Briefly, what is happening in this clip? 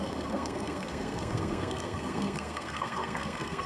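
Underwater ambience heard through a dive camera's housing: a steady, muffled rush of water with faint scattered clicks.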